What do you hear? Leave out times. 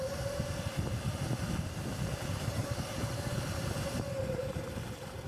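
Electric dirt bike riding: the motor and drivetrain whine at a fairly steady, slightly wavering pitch over a rough rumble of tyres and wind.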